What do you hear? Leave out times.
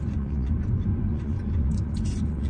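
Steady low rumble of a car running, heard from inside the cabin, with scattered clicks.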